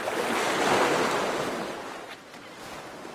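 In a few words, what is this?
waves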